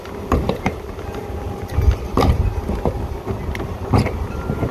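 A handful of sharp clicks and knocks from a gloved hand working the plywood lid of a wooden bee package box. The loudest comes about halfway through, over a low rumble.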